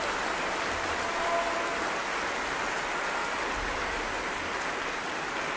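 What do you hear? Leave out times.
Audience applauding, a steady even clapping.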